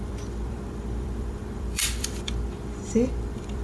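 A single sharp plastic click about two seconds in, as a Spider-Man Happy Meal toy's retracting string reels back in and its plastic web disc snaps back against the figure.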